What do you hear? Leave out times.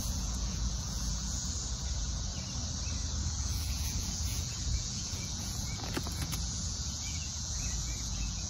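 Outdoor garden ambience: a steady high hiss over a low rumble.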